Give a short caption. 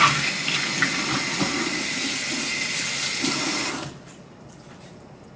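A metal tumbler clatters into a sink.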